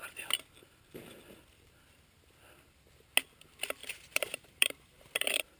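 Ice axe and climbing gear scraping and knocking on rock and snow during a mixed climb. There are several short, sharp scrapes in the second half, about two a second.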